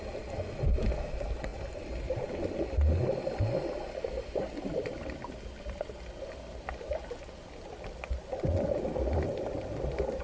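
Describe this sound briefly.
Muffled underwater water noise picked up by an action camera held under the surface.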